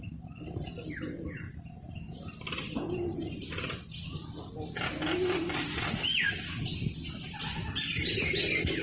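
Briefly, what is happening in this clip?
Small birds chirping in quick runs of short high calls, with a dove cooing low at intervals underneath.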